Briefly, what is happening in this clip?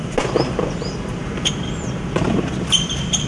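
Tennis balls struck by rackets and bouncing on a hard court in a rally: a string of sharp pocks at irregular intervals.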